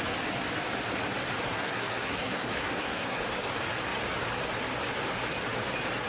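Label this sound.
rain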